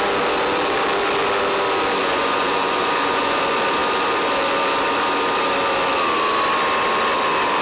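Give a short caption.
Electric model plane's motor and propeller heard from on board, throttled back to about half an amp in a descending glide.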